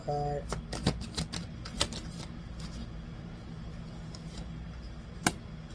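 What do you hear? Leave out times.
Tarot cards being handled and laid out on a desk: an irregular scatter of sharp clicks and slaps as cards are flicked from the deck and set down.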